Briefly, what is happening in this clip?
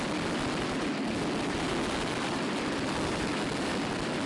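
A large fireworks display in full barrage: many aerial shells and crackling effects bursting in rapid, overlapping succession, merging into a near-continuous roar of bangs and crackle.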